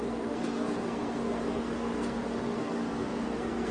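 Steady low hum with a faint hiss behind it, unchanging throughout: the room's background noise.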